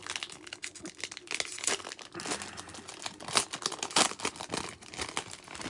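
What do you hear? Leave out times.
The foil wrapper of a Topps baseball card pack being torn open and peeled apart by hand: irregular crinkling and crackling of the foil, with sharper tearing crackles among it.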